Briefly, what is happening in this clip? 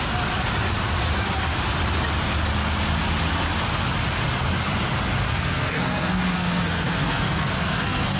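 Slow road traffic through shallow floodwater: car and pickup engines running at low speed, with a steady wash of noise from tyres moving through the water.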